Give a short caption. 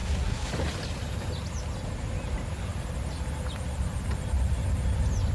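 Outdoor field ambience.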